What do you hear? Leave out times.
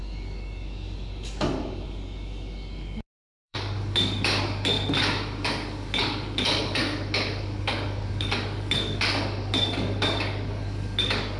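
Air hockey being played.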